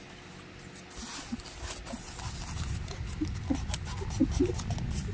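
Corrugated cardboard being worked by hand, scraping and crackling with many small clicks. It starts faint and grows louder after about a second and a half.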